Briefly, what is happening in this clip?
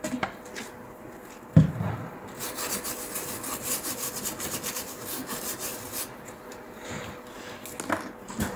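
Handling noise from a laptop motherboard and its heatsink-and-fan assembly being moved and worked on over a repair mat: rubbing and scraping with scattered clicks.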